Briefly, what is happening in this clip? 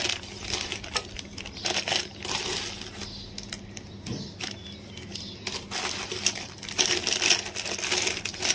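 Plastic packaging being handled: a courier mailer bag, zip-lock bags and bubble wrap rustling and crinkling, with frequent irregular sharp clicks and taps.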